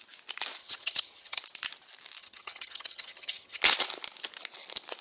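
Foil Pokémon trading card booster pack wrapper crinkling and being torn open by hand, with the loudest rip about three and a half seconds in.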